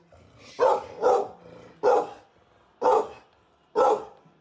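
Staffordshire bull terrier × Rhodesian Ridgeback cross barking loudly as a guard dog at the door. She gives two quick barks about a second in, then three more about a second apart, warning off someone she senses outside.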